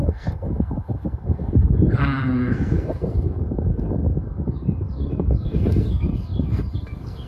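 Birds singing, a run of short high down-slurred notes in the second half, over low rustling. About two seconds in comes a louder, brief low nasal call.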